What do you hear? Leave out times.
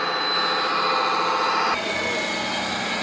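Steady engine-like drone with a crowd's chatter behind it.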